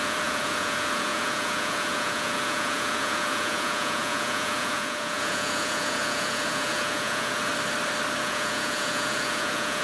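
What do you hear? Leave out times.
Wood lathe running steadily, a constant tone over a continuous hiss, while a hand-held lathe knife shaves a small spinning spindle.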